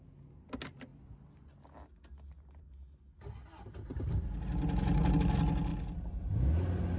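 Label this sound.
car engine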